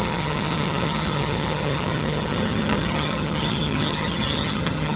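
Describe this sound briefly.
Doosan DX140W wheeled excavator's diesel engine running steadily while it digs sand.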